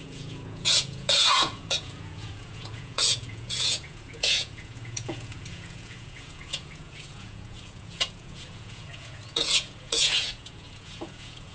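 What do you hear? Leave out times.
Metal tongs scraping and clacking against a metal wok as fried rice vermicelli is stirred and tossed: irregular clusters of sharp clicks and scrapes over a low steady hum.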